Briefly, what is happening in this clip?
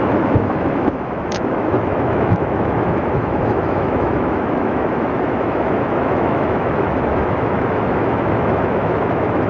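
Tidewater glacier calving.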